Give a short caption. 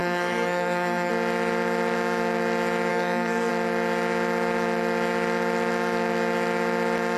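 Foghorn blowing one long unbroken blast: a steady low note with many overtones that neither rises, falls nor stops.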